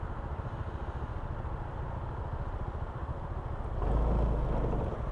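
A 2015 Honda PCX150 scooter's single-cylinder four-stroke engine idling, with a fast, even low pulsing. A deeper rumble swells for about a second near the end.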